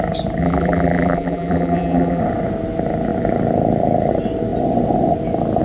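Ragdoll kitten purring faintly and steadily while it kneads a blanket with its front paws.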